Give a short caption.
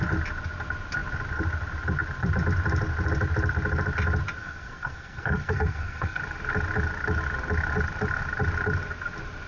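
Sailing yacht under way, heard from a deck-mounted camera.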